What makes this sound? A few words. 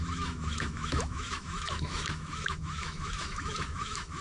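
water lapping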